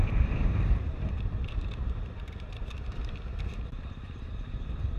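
A 2003 Gas Gas EC 250 two-stroke dirt bike engine running at a low, steady idle. Light clicks and rattles are heard over it from about one and a half to four seconds in.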